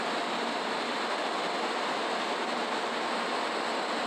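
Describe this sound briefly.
Steady, even rushing noise with no distinct events from an N700 series Shinkansen train set standing at the platform with its equipment running, before it pulls away.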